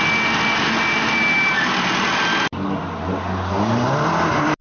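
Bilcross race cars' engines at the track: loud, noisy engine sound, broken by a hard edit cut about halfway. After it a single engine revs up with rising pitch, and another cut comes just before the end.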